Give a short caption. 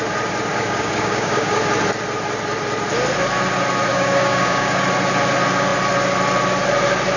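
Forklift's four-cylinder spark-ignition engine idling steadily.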